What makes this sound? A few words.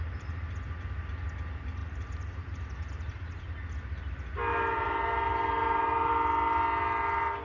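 train horn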